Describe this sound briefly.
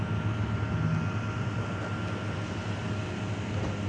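Heavy mining machinery running: a steady low diesel-type drone from excavators and haul dump trucks.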